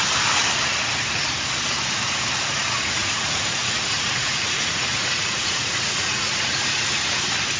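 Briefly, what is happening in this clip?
Steady hiss with the faint running of a battery-powered Thomas toy engine on plastic track.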